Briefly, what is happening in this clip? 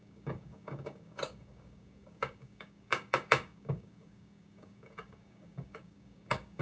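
Irregular small clicks and taps of a small screwdriver and screws working on a plastic airsoft drum magazine as the last cover screws are backed out.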